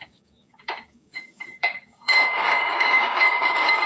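A few light clinks of a neodymium sphere magnet being set into a glass. About two seconds in, a steady buzzing rattle starts abruptly as the magnet, driven by the coil beneath, spins against the glass.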